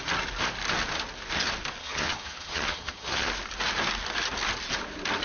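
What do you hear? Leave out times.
Footsteps in flip-flops on a woven bamboo-slat bridge: the thin dry bamboo strips creak and crackle in a dense, irregular run of sharp clicks under each step.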